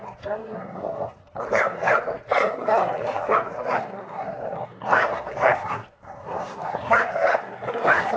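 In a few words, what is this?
cat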